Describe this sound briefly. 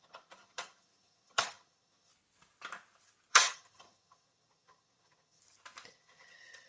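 Scattered plastic clicks and knocks from a Peugeot Boxer instrument cluster's circuit board and plastic housing being handled and pressed together by hand.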